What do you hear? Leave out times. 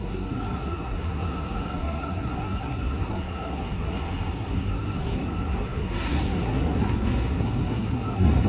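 Interior of an Istanbul M6 metro car under way in the tunnel: steady rumble of wheels on rail with a constant whine.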